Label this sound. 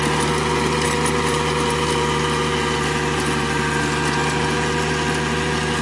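tractor engine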